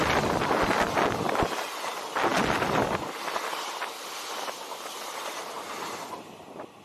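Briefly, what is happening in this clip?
Passenger train coaches running past at speed close by, with a loud rush of wheel and rail noise and scattered clatter.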